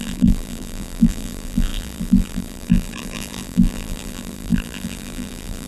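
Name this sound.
computer mouse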